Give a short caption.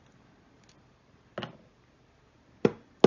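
Small metal lock parts and tools knocking down on a bench mat: a faint tick.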